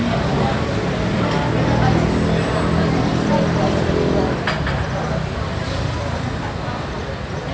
Soundscapes > Urban
Camp John Hay - General Ambience 3
This audio recording is included in the Camp John Hay Sounds Collection for the General Ambience Series pack. This recording, which immerses listeners in an authentic and richly textured soundscape, was done at Camp John Hay, a historic, pine-forested former U.S. Military Base in Baguio, Philippines, which has now been converted into a popular mixed-use tourist destination. The recording was made with a cellphone and it caught all the elements of nature and humans present at the site, such as the gentle rustling of pine needles swaying with the wind, birds calling from afar, visitors walking on gravel pathways, conversations being discreetly carried out, leaves flapping from time to time, and the quiet atmosphere of a high-up forested environment. These recordings create a very lifelike atmosphere that is very wide in usage from teaching to artistic work, and even in the background to just relaxing.